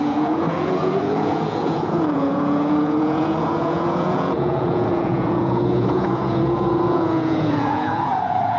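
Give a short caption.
BMW E36 drift car with a turbocharged Toyota 1JZ straight-six engine, revving up and down again and again while it drifts, its rear tyres squealing and skidding.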